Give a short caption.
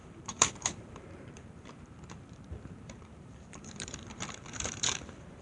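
Plastic toy train engines being handled and set down on carpet.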